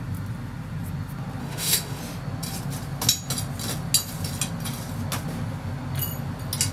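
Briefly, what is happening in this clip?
Kitchen clatter of metal skewers and utensils.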